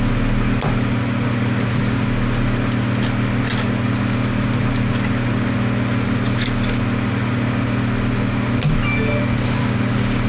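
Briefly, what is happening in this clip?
Trading cards handled and sorted by hand: soft sliding rustles and scattered light clicks of card stock.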